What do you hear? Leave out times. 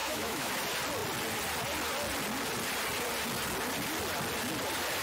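Very loud, heavily distorted noise with many voice-like wails gliding up and down through it, unbroken throughout.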